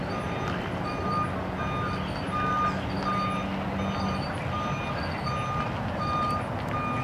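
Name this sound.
backup alarm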